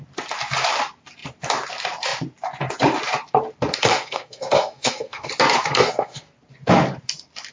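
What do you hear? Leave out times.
A hobby box and foil packs of hockey trading cards being opened and handled by hand: irregular tearing, crinkling and rustling of wrappers and card stock, a few sharp clicks early on giving way to denser rustling later.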